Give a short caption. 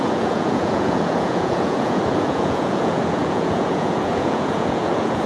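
A fast river rushing over rocky rapids, a steady, even roar of whitewater.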